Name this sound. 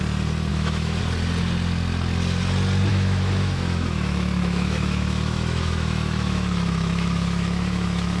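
small engine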